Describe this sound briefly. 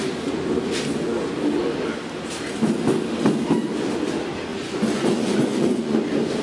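Paris Métro train running, heard from inside the carriage.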